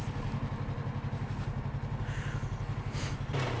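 Yamaha R3 parallel-twin motorcycle engine running under light throttle as the bike pulls away at low speed, a steady, evenly pulsing exhaust note.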